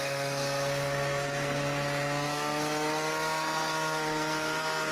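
Portable fire pump engine running flat out as it drives water through the attack hoses, its pitch climbing about halfway through and then holding steady.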